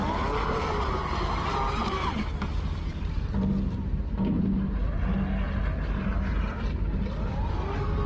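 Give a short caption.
Joysway Bullet radio-controlled racing boat's electric motor whining, its pitch rising and falling as it runs across choppy water, over a steady low rumble of wind on the microphone.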